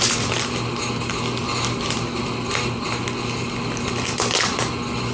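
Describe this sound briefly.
Trading cards being handled and slid about in a quiet room: a few soft short rustles and taps.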